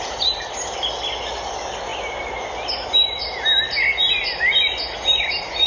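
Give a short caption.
Backyard ambience: several birds chirping and calling over a steady background noise.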